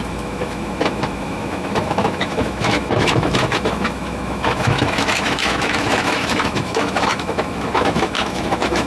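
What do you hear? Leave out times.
Plastic housing of a standby lamp being handled and reassembled: scattered clicks and light knocks of plastic parts.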